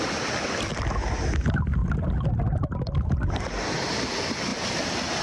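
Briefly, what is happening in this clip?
Fast mountain stream rushing and splashing over rocks, heard close up as a steady roar of water.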